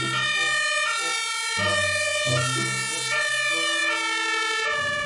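Emergency vehicle siren sounding, its tones changing pitch in steps.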